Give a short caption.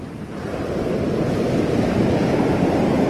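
Ocean surf.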